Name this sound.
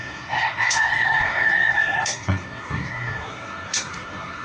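scissors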